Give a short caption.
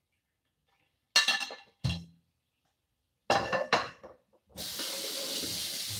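Dishes and pans clattering at a kitchen sink, several knocks with a metallic ring.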